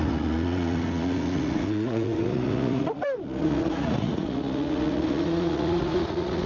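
Suzuki Bandit 600 inline-four engine accelerating hard, its pitch climbing steadily. It dips briefly at an upshift about three seconds in, then climbs again.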